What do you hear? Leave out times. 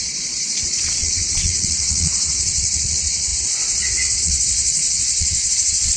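Steady high-pitched insect chorus, with uneven wind rumble on the microphone.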